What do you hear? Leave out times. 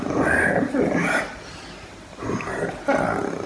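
A man's voice making wordless vocal sounds in two stretches of short bursts.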